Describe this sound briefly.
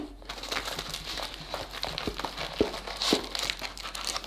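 Hands rummaging through foam packing peanuts in a small cardboard box and handling foil-wrapped trading-card packs: a steady run of crinkling and rustling.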